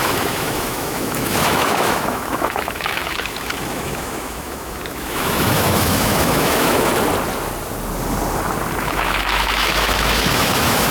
Beach in Sukhumi, Abkhazia (Georgia) - Waves breaking onto the beach in Sukhumi
Recored with a Tascam DR-05 held half a meter above the breaking waves.